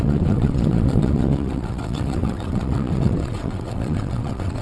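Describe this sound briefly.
Small boat's outboard motor running slowly at idle, a steady low rumble.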